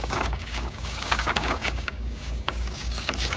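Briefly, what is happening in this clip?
A sheet of paper, perforated by a sewing-machine needle, rustling as it is handled, in irregular crisp scrapes and crinkles.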